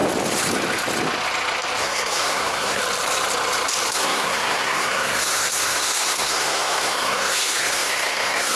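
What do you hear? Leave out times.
Kubota 75 hp tractor engine running steadily in the field, with dry vines and grass rustling in short bursts as they are pulled up by hand.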